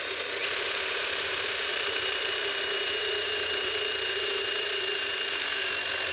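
Reciprocating saw with a Diablo carbide blade cutting through a thick steel exhaust flange, running steadily with a high whine, then stopping suddenly at the end as the flange parts in two.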